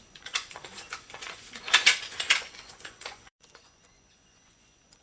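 Hydraulic floor jack being pumped by its long handle, giving a run of irregular metal clicks and clanks as the handle works in its socket. The clicking stops abruptly about three and a half seconds in, leaving faint room tone.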